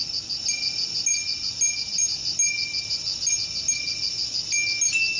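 Two glass fūrin (Japanese wind bells) tinkling as their clappers strike in the breeze, light ringing notes about twice a second. A second, slightly higher-pitched bell joins near the end. Under them runs a steady, rapidly pulsing high insect trill.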